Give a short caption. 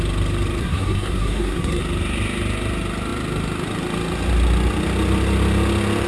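Go-kart engine running close to the microphone, its revs rising and falling as the kart laps the track.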